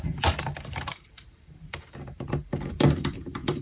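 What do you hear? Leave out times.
Screwdriver backing out the small bottom-panel screws of a Lenovo ThinkPad X1 Carbon laptop.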